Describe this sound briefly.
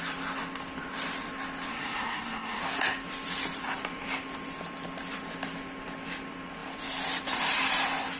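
Cardboard smartphone box being unpacked.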